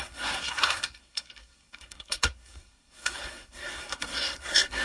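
Paint roller in a plastic paint edger rolled back and forth over a board with wet paint: sticky crackling and rolling with small plastic clicks, and a sharp click about two and a half seconds in.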